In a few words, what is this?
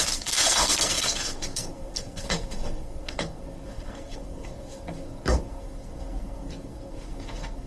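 card pack wrapper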